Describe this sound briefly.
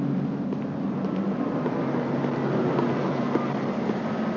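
City street traffic: a steady rumble of car engines and passing vehicles, swelling as a taxi draws up.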